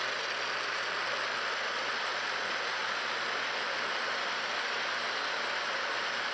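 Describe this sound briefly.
Electric chain-lift motors and chains of a K'nex roller coaster running steadily: an even mechanical whir over a low hum.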